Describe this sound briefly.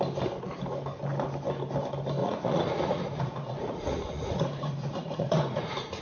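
Screwdriver working screws out of an aluminium heatsink set in a polystyrene foam lid: irregular clicks, scrapes and rubbing as the screws are turned and handled.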